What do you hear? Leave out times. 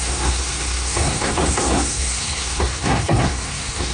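Chopped onions sizzling in hot oil in a square pan, with a wooden spatula stirring them and striking and scraping the pan in many short strokes.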